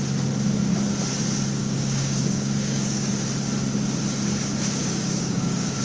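Motorboat engine running steadily with a constant low hum while underway, under a rushing of wind and water.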